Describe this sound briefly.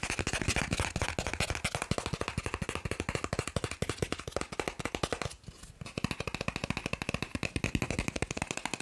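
Fingers tapping very fast on plastic cards held right at the microphone, a dense stream of quick clicks and taps.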